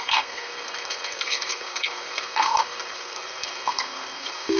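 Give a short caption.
Julienned carrot and daikon peel stir-frying in a frying pan.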